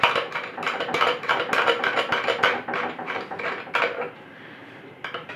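Light clicks and rattles of a steel bolt and a plastic wedge piece knocking against the end of a steel tube as they are handled, in a quick uneven run for about four seconds. It then goes quieter, with a few more clicks near the end.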